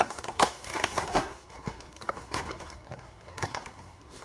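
Clear plastic blister window and cardboard of a toy-car box crinkling and crackling as it is handled, in a series of separate sharp crackles and clicks.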